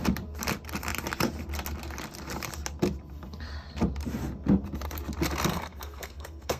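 Plastic-wrapped seasoned-laver packets and paper pouches being handled and pushed into a drawer: a string of crinkles from the wrappers, with light clicks and knocks as the packets hit the drawer.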